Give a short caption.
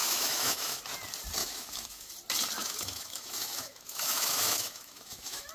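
Dry fallen leaves crunching and rustling, underfoot and as they are scooped up by hand, in irregular bursts.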